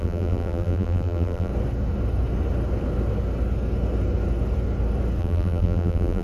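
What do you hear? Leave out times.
Car driving along: a steady low rumble of road and engine noise, with a faint even hum.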